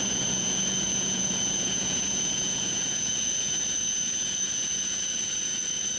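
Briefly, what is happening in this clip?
W7-series Shinkansen trainset running slowly into a station platform.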